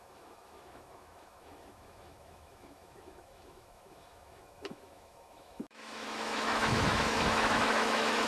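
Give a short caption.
A high-pressure washer jetting water onto a rusty hand saw blade lying on concrete: a loud, steady hiss of spray over a steady pump hum.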